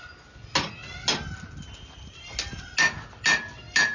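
Blacksmith's hand hammer striking iron held in tongs on an anvil: two blows about a second in, then a steady run of blows about two a second near the end. Each blow rings briefly.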